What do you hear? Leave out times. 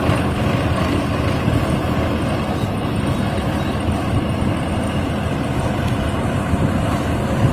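Diesel tractor engine and road noise heard from a vehicle moving along with the tractor.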